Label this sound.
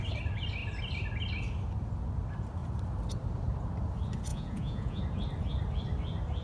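bird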